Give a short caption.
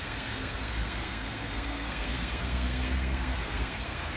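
Insects chirring steadily at one high pitch, over a low outdoor rumble.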